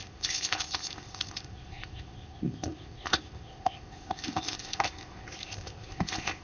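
Irregular wet clicks and crackles as a nylon fishing net is handled and small fish are picked out of it over wet mud. Near the middle there are a few short, faint peeps.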